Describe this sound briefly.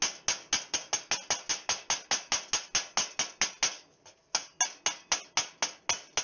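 Chipping hammer knocking slag off a fresh weld bead on steel plate cut from a gas bottle.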